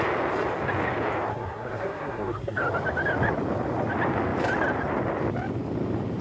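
Motorcycle engine running steadily while riding along a dirt track, with wind rushing over the microphone.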